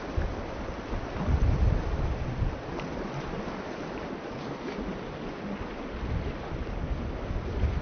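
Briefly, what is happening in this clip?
Wind buffeting the camera microphone: a steady rushing noise with irregular low rumbling gusts, and a few faint clicks.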